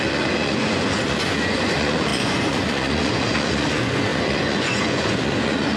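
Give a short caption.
Double-stack container train's well cars rolling past, a steady rumble and clatter of wheels on rail.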